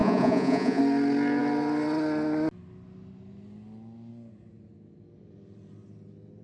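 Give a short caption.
Sport motorcycles leaning through hairpin bends, their engines revving up out of the curve and falling in pitch as they pass, with one rider after another.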